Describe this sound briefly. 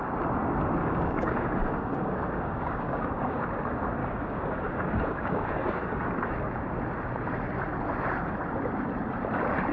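Water rushing out of the water-slide tube exits and splashing steadily into the splash pool, with wind buffeting the microphone.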